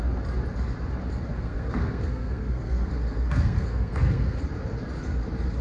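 A basketball bouncing on a court three times, as sharp knocks about two, three and a half and four seconds in, over a low steady rumble and the murmur of spectators.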